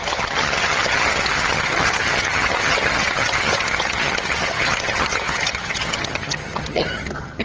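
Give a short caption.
Audience applauding in a large hall.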